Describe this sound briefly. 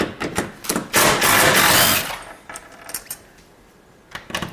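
Tools and metal hardware clicking and clinking while working under the car to remove the battery pack.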